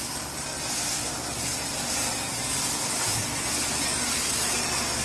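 Steady running noise of an electric concrete mixer tumbling marble gravel and water in its drum to wash it, with hose water spraying.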